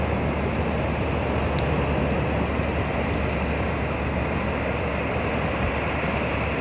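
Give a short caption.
Ocean surf breaking and washing up a sandy beach: a steady rushing.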